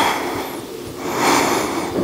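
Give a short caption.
A woman breathing audibly while holding yoga boat pose, with about three long breaths and quiet gaps between them.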